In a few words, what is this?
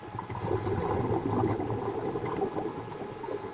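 regulator bubbles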